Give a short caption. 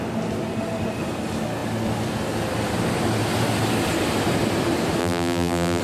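JR Freight EF210 electric locomotive passing close by, its wheels rumbling and hissing on the rails.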